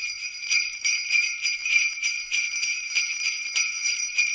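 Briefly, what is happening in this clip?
Sleigh bells jingling, shaken in a quick, even rhythm.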